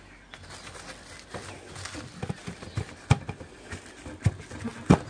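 Plastic cling film crinkling and crackling as a hand presses and smooths it down over the top of a brewing vessel. The crackling starts about half a second in and has several sharper, louder crackles in the second half.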